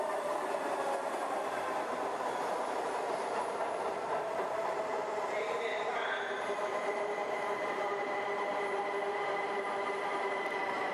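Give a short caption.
Washington Metro train pulling in alongside the platform and slowing: a steady rumble with several motor whines that slowly fall in pitch.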